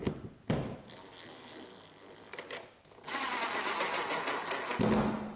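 Cordless drill-driver driving screws into a cup handle on a wooden door. After a couple of clicks the motor whines steadily in two runs, a shorter one and then a longer, louder one, and a knock follows near the end.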